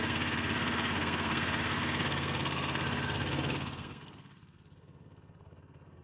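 Engine of a small wooden river boat running steadily under way; about four seconds in it drops sharply to a much quieter, muffled hum.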